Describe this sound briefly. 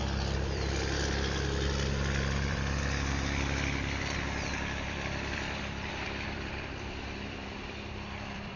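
A passing motor vehicle's engine.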